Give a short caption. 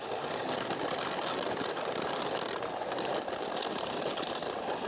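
Battery-powered Plarail toy train running along plastic track: a steady buzz of its small motor and gearbox with irregular clicks and rattles from the wheels on the track.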